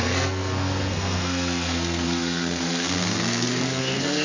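Demolition derby car engine running and revving, its pitch rising and falling as the car circles the dirt track. Three short high beeps sound near the end.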